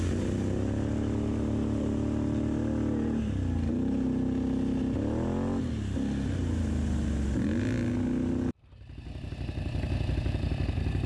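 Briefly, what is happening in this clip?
Can-Am Outlander X mr ATV engine running under throttle while riding through shallow river water, its pitch rising and falling several times as the throttle is worked.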